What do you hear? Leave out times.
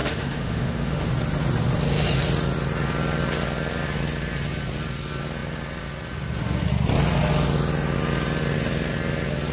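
Zero-turn riding mower's engine running steadily.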